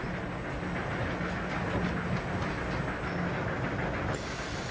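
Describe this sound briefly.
Automated sack-palletizing machinery running: a steady mechanical rumble and hum, with a few light clicks.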